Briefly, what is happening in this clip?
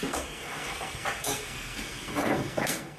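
Bedding being stuffed by hand into a top-loading washing machine drum: fabric rustling and handling, with scattered sharp clicks and knocks against the machine, over a steady hiss.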